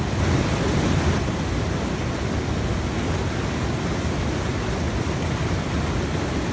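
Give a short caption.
Fast, high river water pouring over a rock ledge and churning into white rapids: a steady, loud rushing noise that swells briefly a few times.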